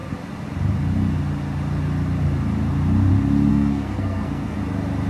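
2017 Nissan Sentra Nismo's 1.6-litre turbocharged four-cylinder running through a muffler-delete exhaust, revved lightly several times: the note steps up about a second in, climbs highest around three and a half seconds, drops back and rises again near the end.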